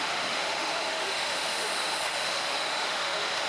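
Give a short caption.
PVC foam board production line machinery running: a steady, loud mechanical noise with a few thin steady whines held through it.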